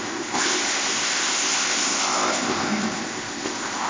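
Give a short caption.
Carpet-extraction cleaning wand on a vacuum hose, drawn in strokes across wet carpet.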